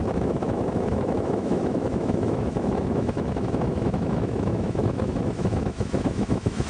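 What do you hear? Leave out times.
Wind buffeting the microphone over the steady drone of a motorboat's engine and the rush of its wake, heard from on board the moving boat.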